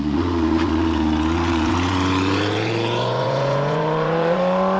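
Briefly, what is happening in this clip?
Several sports car engines accelerating hard, one clip after another, starting with a Chevrolet Corvette's V8 pulling away.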